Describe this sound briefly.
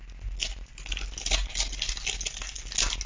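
A foil trading-card pack being torn open and peeled apart by hand, its wrapper crinkling and crackling in quiet, irregular bursts.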